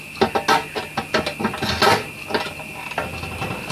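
Irregular light clicks and knocks of metal parts and hand tools being handled on a workbench, with one sharper knock about two seconds in.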